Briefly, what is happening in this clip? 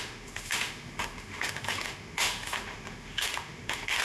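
Small plastic containers of diamond-painting drills clicking and clacking against each other and the compartmented plastic storage box as they are set in and moved about by hand, in a string of irregular sharp clicks.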